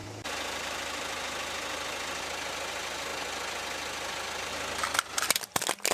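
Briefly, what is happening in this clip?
Car engine idling as a tyre rolls over and crushes plastic toys, with three bursts of cracking and crunching.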